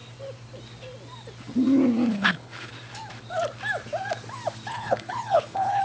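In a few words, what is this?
puppy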